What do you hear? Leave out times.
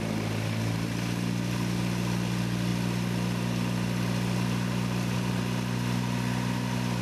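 Viking Aircraft engine, a Honda-based four-cylinder, running steadily on its first start and turning the propeller.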